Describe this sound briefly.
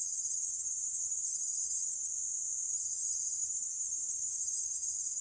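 A steady, high-pitched chorus of forest insects.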